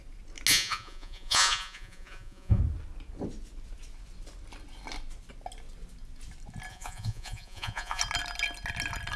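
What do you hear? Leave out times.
Two sharp clinks and a thump of dishes being handled at a table.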